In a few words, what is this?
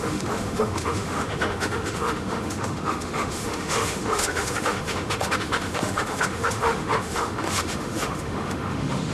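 dog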